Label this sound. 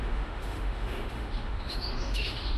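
bird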